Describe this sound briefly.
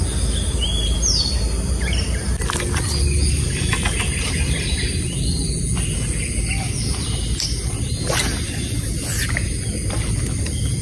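Birds chirping over and over in short downward-sweeping calls, above a steady high insect drone. A few sharp clicks stand out.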